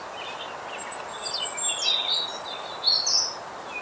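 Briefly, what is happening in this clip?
A few short, high calls from Barbary macaques.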